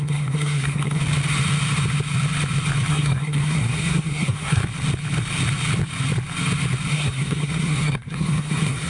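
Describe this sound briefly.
Bass boat's outboard motor running steadily at speed, with a loud, low drone and rushing air and water over the hull.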